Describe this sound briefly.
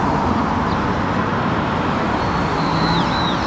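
Street ambience of cars passing on the road beside the pavement, with small birds chirping and calling in short rising and falling notes several times over it.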